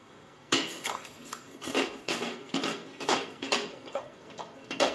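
Wooden spoon stirring rice-flour batter in a stainless steel pot, knocking and scraping against the pot's sides in irregular strokes, about two a second, starting a little under a second in.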